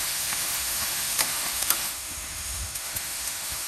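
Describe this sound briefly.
Chicken and cabbage sizzling in a nonstick skillet while being stirred with a spoon.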